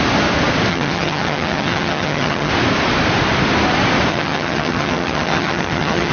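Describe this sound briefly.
Close-up roar of Niagara's Horseshoe Falls: a steady, loud rush of falling water that never lets up.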